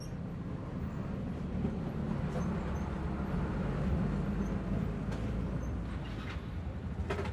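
Steady low engine-like rumble from an unseen running motor or traffic, with a couple of sharp metallic clicks near the end.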